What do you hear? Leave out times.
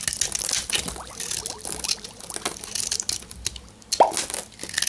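A snap-off utility knife blade shaving and cutting into a dry bar of soap: a steady run of short scraping strokes with sharp crunchy cracks as curls and flakes break off.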